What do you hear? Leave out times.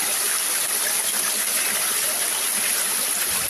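Shallow mountain stream trickling steadily over rocks and small cascades.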